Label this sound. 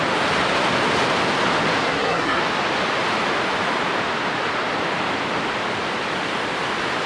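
ocean surf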